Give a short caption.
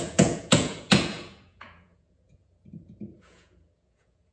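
Hammer striking the top end of a new wooden hatchet handle while the hatchet head rests on a wooden stump, driving the handle into the head's eye.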